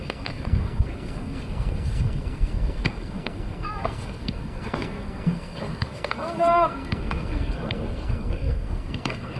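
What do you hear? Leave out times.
Open-air ballfield sound: distant voices of players and spectators calling out now and then over a low steady rumble, with occasional sharp knocks.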